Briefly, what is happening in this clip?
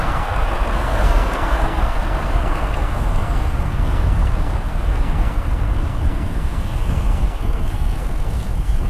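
Wind buffeting an action camera's microphone while riding an electric mountain bike, a steady low rush with no pauses.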